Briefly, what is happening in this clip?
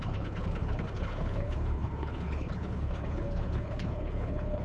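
Tractor engine running steadily while working a field.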